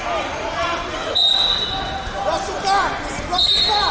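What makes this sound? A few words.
whistle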